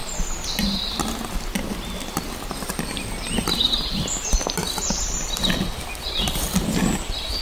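Wire balloon whisk folding kiwi purée into thick whipped cream in a glass bowl: wet squelching of the cream with irregular clicks of the whisk wires against the glass.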